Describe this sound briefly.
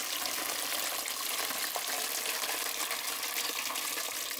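Hot salt brine being poured onto a plate laid over cucumbers packed in a tub: a steady splashing gush of liquid.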